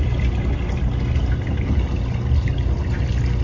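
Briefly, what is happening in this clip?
Birch sap pouring steadily from a plastic bucket onto a microfiber cloth and trickling through it into the container beneath, a continuous pour with a few faint clicks.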